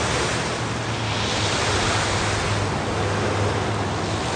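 Waves breaking and washing onto a stony gravel beach: a steady rushing of surf that swells about a second or two in.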